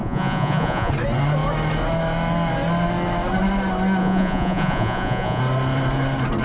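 VW Polo rally car's engine heard from inside the cabin while driving a gravel stage. The engine holds steady notes that step up and down in pitch several times, as with gear changes, under scattered knocks and clatter from the rough surface.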